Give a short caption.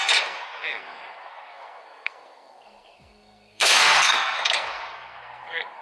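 Three rifle shots from an AR-style rifle.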